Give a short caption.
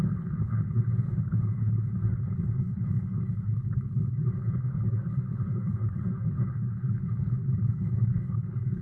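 Steady low rumble of wind on the microphone and tyre noise from a Sondors electric fat bike riding over rough, potholed asphalt.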